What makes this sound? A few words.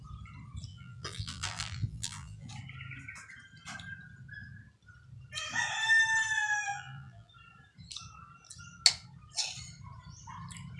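rooster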